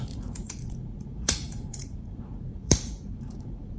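Light metallic clicks of a stainless steel watch bracelet and its clasp being handled, the links knocking together; two sharper clicks come about one and a half seconds in and near three seconds in.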